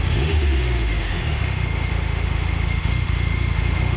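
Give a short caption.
2015 Triumph Trophy 1215 SE's inline three-cylinder engine running on its stock exhaust just after a cold start.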